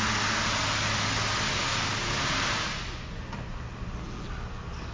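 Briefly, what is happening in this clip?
Gardner 2V36M 36-inch double disc vertical grinder running.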